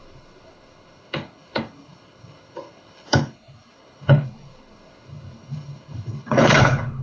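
Metal parts being handled as the stand of an HP all-in-one computer is unscrewed and taken off: four short, sharp clicks spread over the first few seconds, then a louder clatter lasting about half a second near the end.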